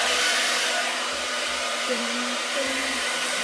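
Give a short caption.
Handheld hair dryer blowing steadily on damp hair, with a faint whine running through the rush of air.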